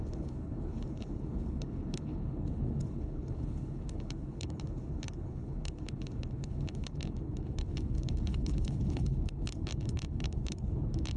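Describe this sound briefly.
Road noise heard inside a moving car's cabin.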